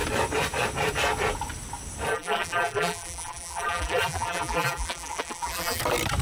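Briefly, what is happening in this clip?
Wood being worked by hand with a rasping tool in quick repeated strokes.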